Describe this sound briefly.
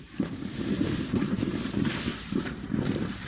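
Woven plastic sacks rustling and crackling as they are handled and pushed down into the earth pit.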